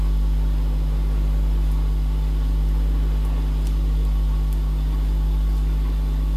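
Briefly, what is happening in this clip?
Steady low hum with a few faint ticks late on.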